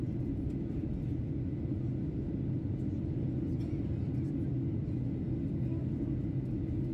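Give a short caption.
Airliner interior noise: a loud, steady, low drone of engines and airflow heard from inside the aircraft, even throughout.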